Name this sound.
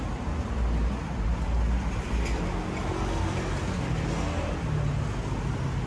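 wind noise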